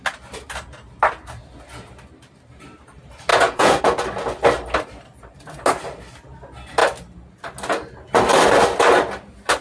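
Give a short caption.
Scattered knocks, clicks and rustles of handling as a small box and its cables are set down and moved about on the bare metal back panel of an opened LED TV.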